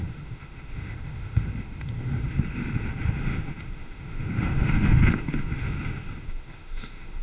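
A hiker's boots stepping down a snow-covered trail, heard as uneven low knocks over a steady rumble of clothing and wind rubbing on a body-worn microphone. The loudest jolt comes about five seconds in as the camera swings.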